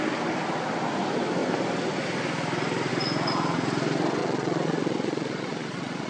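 A motor vehicle's engine passing by, its rapid pulsing growing louder to a peak past the middle and then fading away.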